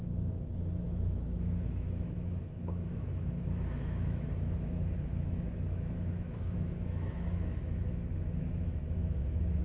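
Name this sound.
hum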